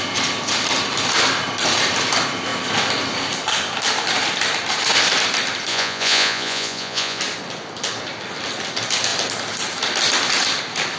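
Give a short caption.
Foil reagent pouch handled and torn open with gloved hands: irregular crinkling and crackling throughout.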